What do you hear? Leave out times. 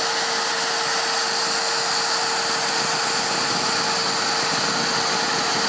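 CNC router spindle running at high speed with a steady whine while a 0.4 mm (0.0157 in) micro drill bit drills holes in plastic.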